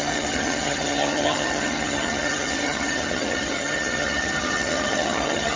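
Vertical CNC wheel-repair lathe turning the face of a spinning alloy wheel: a steady machine hum with several held tones over a hiss.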